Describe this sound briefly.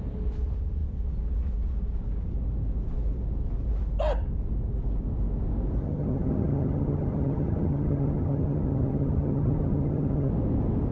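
Airliner cabin noise.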